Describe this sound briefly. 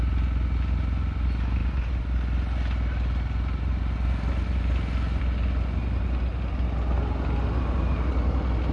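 Small engine of a farm cultivator running steadily as it works between rows of crops.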